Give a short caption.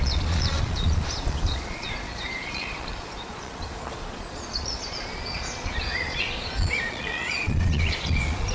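Small songbirds singing and calling, a steady stream of short chirps and warbled phrases.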